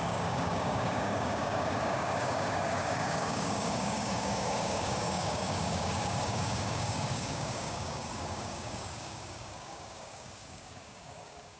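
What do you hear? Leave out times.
Boeing 737-800's CFM56-7B jet engines at taxi power as the airliner rolls past. The steady engine noise swells a little as it passes side-on.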